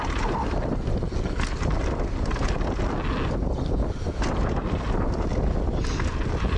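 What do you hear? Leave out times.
Mountain bikes rolling over a dirt jump line.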